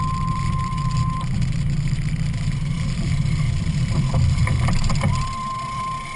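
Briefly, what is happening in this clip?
Outboard engine idling with a steady low rumble.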